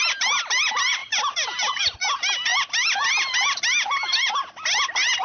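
Recorded lure calls of several paddy-field birds mixed together, with rails, crakes and waterhens among them. It is a dense, unbroken run of quick, squeaky arched notes, several calls overlapping, played as a bird-calling lure to draw game birds.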